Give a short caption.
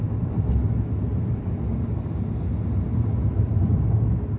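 Steady low rumble of road, tyre and wind noise inside a car cabin driving at highway speed.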